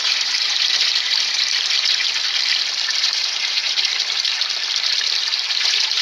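Water rushing steadily as a bottle-built bell siphon drains the grow bed down its standpipe into a bucket; the siphon is running and has not yet broken.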